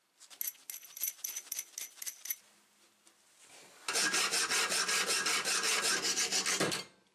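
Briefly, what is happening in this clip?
Light metal clicks and clinks of nuts being turned onto a threaded steel bolt by hand. Earlier there is a run of rapid clicks.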